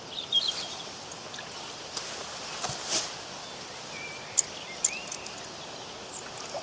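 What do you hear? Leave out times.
Small birds chirping in short rising and falling notes over a steady outdoor hiss, with scattered sharp clicks and knocks.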